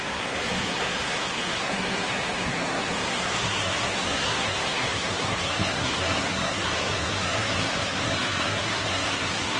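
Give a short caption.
Small stepped waterfall cascading over rocks: a steady, even rush of falling water.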